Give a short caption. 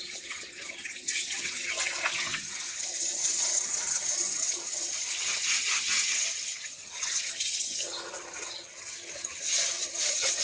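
A stiff brush scrubbing a wet surface, a continuous rapid rubbing with water.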